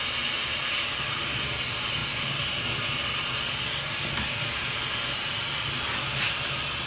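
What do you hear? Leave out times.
Steady watery hiss of a sink full of soap suds as a sponge is squeezed and swished through the water.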